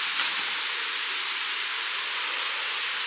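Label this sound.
sleeping pad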